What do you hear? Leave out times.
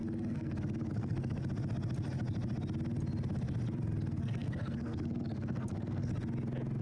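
Motorcycle engine running steadily while being ridden, loud and close.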